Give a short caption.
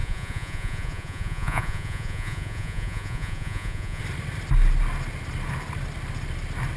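Quad's engine idling with a steady low rumble, swelling now and then, with a few sharp knocks.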